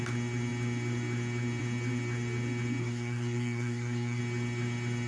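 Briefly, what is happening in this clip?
Steady electrical hum.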